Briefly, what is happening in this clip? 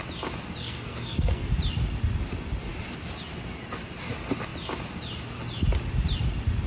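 Mulch being tipped out of a plastic nursery pot and spread by hand into an edged bed: rustling.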